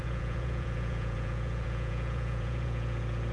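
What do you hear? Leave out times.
Kioti compact tractor's diesel engine running steadily.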